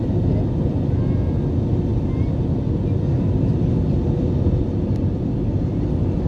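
Steady jet airliner cabin noise from a window seat over the wing: the engines and airflow running as a deep, even rush during the descent on approach to landing.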